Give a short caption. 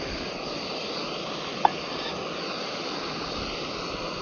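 Steady rushing of a backpacking canister stove burning under a pot of water.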